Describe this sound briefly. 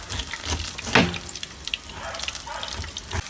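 Large kitchen knife cutting the peel off a pineapple.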